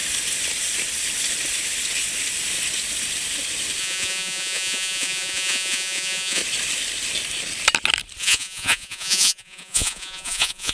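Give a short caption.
Sled sliding down a packed-snow run, a steady scraping hiss.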